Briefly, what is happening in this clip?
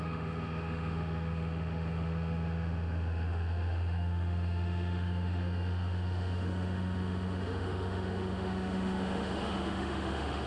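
Diesel locomotive engine running with a steady low throb that grows gradually louder.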